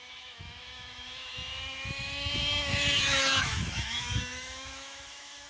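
Tamiya Raikiri 1/10 nitro RC car's small engine screaming at high revs as the car speeds past. It grows louder to a peak about three seconds in, drops in pitch as it goes by, then fades away.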